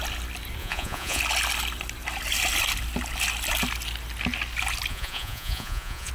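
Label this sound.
splashing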